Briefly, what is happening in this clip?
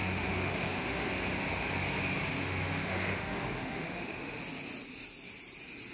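Diesel multiple-unit express train pulling out of the station.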